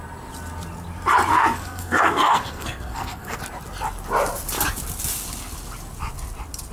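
Dog barking during play: four sharp barks in two quick pairs a little over half a second in, then a few quieter barks or yips around the middle.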